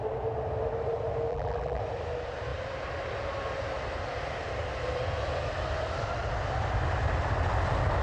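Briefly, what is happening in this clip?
Airbus A380-861's four Engine Alliance GP7200 turbofans running as the jet taxis, a steady whine over a low rumble.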